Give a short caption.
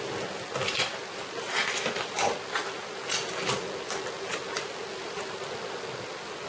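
Washi tape being handled on a paper planner page: peeled from the roll, torn and pressed down by hand, heard as scattered small crackles and taps at an uneven pace.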